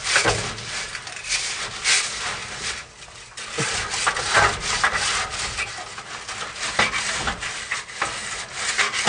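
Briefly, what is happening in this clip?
A brush scrubbing the fins of an air conditioner's A-coil (evaporator coil), a run of quick, rough rubbing strokes with a couple of short pauses.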